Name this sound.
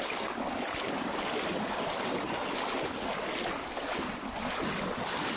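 wading footsteps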